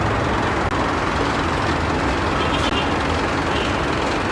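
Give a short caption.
Steady city street traffic noise, a continuous even rumble.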